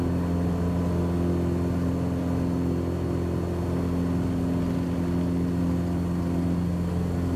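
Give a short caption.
Cessna 182's freshly rebuilt six-cylinder piston engine and propeller at takeoff power during the takeoff roll, heard from inside the cabin as a steady, even drone.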